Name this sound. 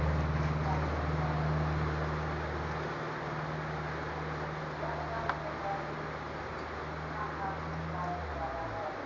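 engine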